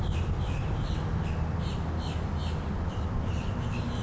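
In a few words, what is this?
air horn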